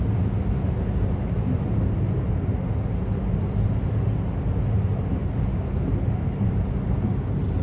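Steady low mechanical hum that holds even throughout, with faint short high chirps scattered over it.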